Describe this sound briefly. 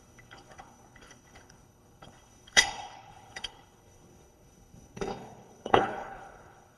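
Metal valve parts and a hand tool clinking and tapping together: light clicks and taps.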